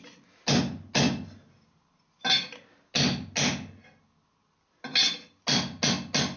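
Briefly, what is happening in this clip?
Hammer blows on metal tube pins set in a steel cleaver tang on an anvil.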